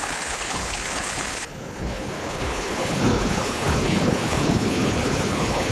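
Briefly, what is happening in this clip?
Floodwater rushing, with wind buffeting the microphone.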